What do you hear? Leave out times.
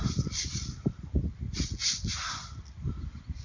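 Wind buffeting the microphone.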